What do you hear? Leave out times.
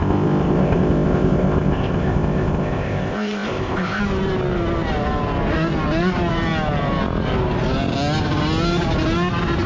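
Engines of many dirt bikes and ATVs running together in a group ride.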